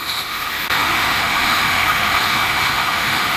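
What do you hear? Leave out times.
Drill press running and drilling through clamped gunmetal connecting-rod brasses.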